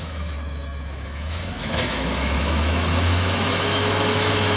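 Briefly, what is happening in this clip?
LNG-powered Peterbilt 320 garbage truck with an Amrep automated side loader: the engine revs up and down again and again as it drives the hydraulic arm and moves between stops. Two short air-brake hisses and a few sharp knocks from the carts being handled.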